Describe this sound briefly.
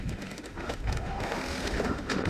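Electric mountain bike riding over a rough trail: steady tyre rumble with scattered rattling clicks from the bike.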